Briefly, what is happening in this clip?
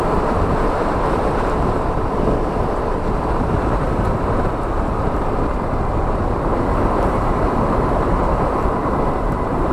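Steady road noise from riding a Yamaha motor scooter: wind rushing over the microphone, with the engine and tyres underneath and a faint steady whine.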